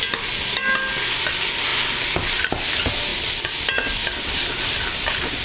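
Diced onions, bacon and garlic sizzle steadily in hot oil and rendered bacon fat in a stainless steel stockpot while a metal spoon stirs them. The spoon scrapes and clinks against the pot now and then, ringing briefly about half a second in and again about three and a half seconds in.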